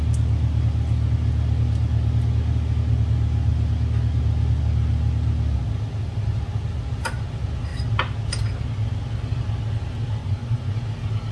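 A steady low mechanical hum that shifts to a rougher, weaker hum about halfway through. Near the middle, a metal spoon clinks a few times against a small container as it scoops.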